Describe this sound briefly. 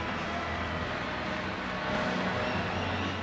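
Steady crowd noise filling a hockey arena, a dense even din with a low steady hum underneath.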